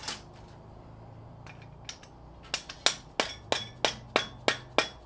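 A regular run of light hammer taps, about nine, at roughly three a second, starting about two and a half seconds in. They drive a piston wrist pin home in a VW air-cooled engine until it is fully seated.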